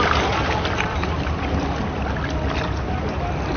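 Outboard boat engines running at low speed, a steady low rumble, with faint voices in the background.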